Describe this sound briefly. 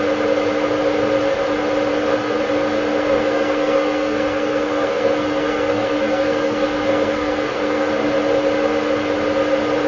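Fluorescent ceiling light humming steadily.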